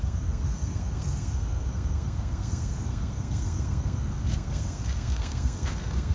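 Woodland ambience: a steady high insect drone and a bird's short, high chirps repeating every second or so over a low rumble. In the second half, footsteps crunch on the leaf-littered dirt trail.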